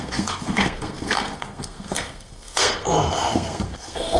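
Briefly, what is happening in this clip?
A studded fat-bike tyre being worked onto its rim by hand: a run of irregular knocks, clicks and rubbery scuffs.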